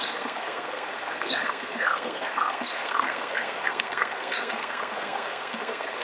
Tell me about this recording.
At a part of the Utsunoya pass that runs along a river there was a particular bend where I suddenly heard this chorus of frogs that I hadn’t heard until this point. After recording for only a minute I was interrupted by a local who asked what I was doing. Her name is Hinata and she invited me around to her house for tea, but I eventually ended up staying for the night. Returning to the bend in the river the next morning the frogs were still singing so I made a longer recording. What I found interesting is that I did not hear this kind of frog even once for the remainder of my journey along the Tōkaidō; what I’d like to believe (perhaps a little naively) is that someone who like me has walked the entirety of the Tōkaidō would be able to listen to this recording and know exactly where it was taken.